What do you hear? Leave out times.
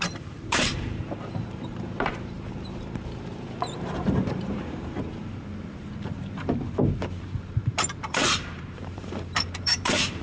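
Pneumatic framing nailer firing nails into wooden roof rafters: sharp, loud shots at irregular intervals, a couple of dozen in all.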